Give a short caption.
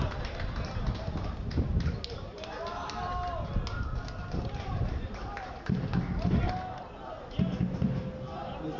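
Men's voices shouting and calling out in a goal celebration, with bursts of low thudding rumble.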